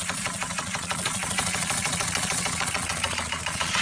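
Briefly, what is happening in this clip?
Carette Model 175 twin oscillating-cylinder toy steam engine running steadily under steam, with a fast, even ticking beat.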